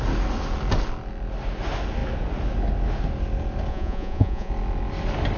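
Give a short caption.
Steady low engine hum, with a few sharp clicks over it.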